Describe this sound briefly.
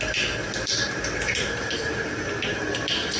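Cumin and mustard seeds crackling in hot mustard oil in a kadhai.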